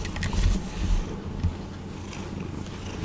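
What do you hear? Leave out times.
A domestic cat purring right at the microphone: a low, steady rumble.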